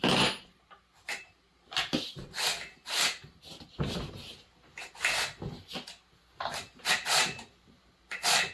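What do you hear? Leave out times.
Irregular metal and plastic clicks and knocks from hands working on a Proyama chainsaw's bar and chain, fitting and adjusting them on the saw body.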